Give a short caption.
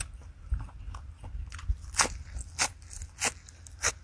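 Close-up chewing and biting of a lettuce-wrapped mouthful of cooked beef larb, the fresh lettuce crunching crisply.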